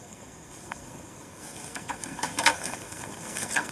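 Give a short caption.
Hard items clicking and knocking against each other in a plastic cantilever toolbox as a hand rummages through its trays.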